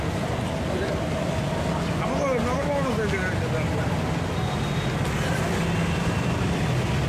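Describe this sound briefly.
Steady low rumble of road traffic and vehicle engines, with indistinct voices talking over it.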